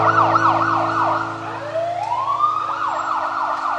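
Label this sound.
siren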